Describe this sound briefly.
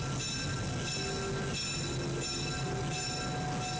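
Train running past with an even run of clicking and steady squealing tones.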